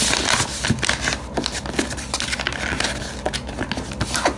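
A sheet of paper rustling and crackling as it is folded and its creases are pressed flat with the hands, in an irregular run of soft crinkles and sharper crackles. The sharpest crackles come about half a second in and near the end.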